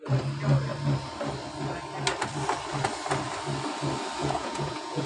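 HP LaserJet Professional P1606dn laser printer running as it prints a test page: a steady mechanical whir with a low hum pulsing about three times a second, and a few sharp clicks a little over two seconds in.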